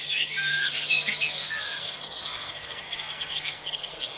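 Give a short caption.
Songbirds singing and chirping, many short whistled notes overlapping.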